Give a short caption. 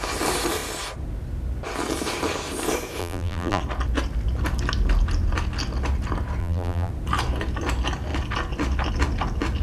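Close-miked eating: instant noodles slurped up in several short bursts, with wet chewing and small clicks of food in the mouth between them.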